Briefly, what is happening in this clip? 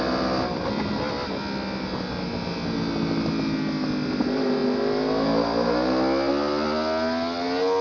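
Sport motorcycle engine at high revs, heard from on the bike.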